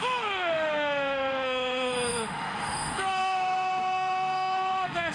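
Football TV commentator's long, drawn-out goal shout ('gooool'), held at one pitch, sliding down over about two seconds, then after a short breath held level again for about two seconds, over steady stadium crowd noise.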